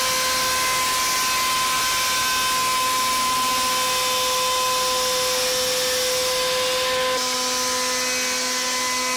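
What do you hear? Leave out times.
CNC router's spindle running with a steady high whine over a hiss, as it carves wood.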